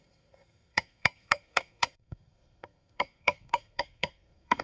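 Machete blade knocking against a hollow green bamboo tube: two quick runs of five sharp, ringing knocks at about four a second, then a short cluster of knocks near the end.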